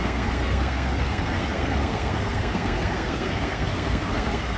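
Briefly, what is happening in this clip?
Shallow rocky stream running in small cascades between boulders: a steady, even rush of water.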